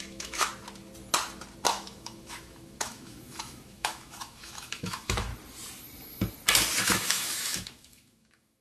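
Hard plastic drone gear being handled and set down on a wooden table: a string of irregular clicks and knocks, with a louder stretch of rustling and clatter a little before the end, then the sound fades out.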